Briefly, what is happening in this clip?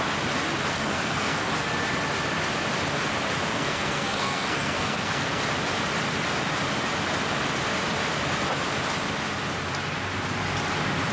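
Steady factory-floor noise around an automated palletizing cell.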